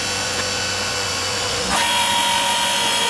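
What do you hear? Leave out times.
Hydraulic press running: the steady whine of its pump motor, its tone shifting several times as the ram presses down on and crushes a rubber ball.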